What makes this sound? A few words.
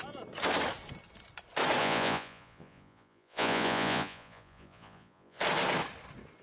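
machine gun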